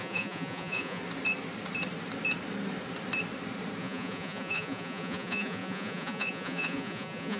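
Key beeps from an Onwa KP-8299A AIS GPS chart plotter, one short high beep per button press, as the MMSI digits are stepped through and changed. The beeps come in irregular runs of up to about two a second with pauses between, and faint key clicks fall among them.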